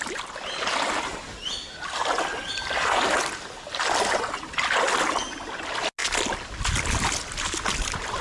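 Creek water sloshing and swishing in swells about once a second. After a brief cut, a low wind rumble on the microphone.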